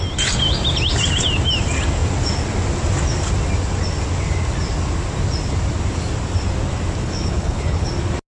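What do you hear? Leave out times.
Outdoor field ambience.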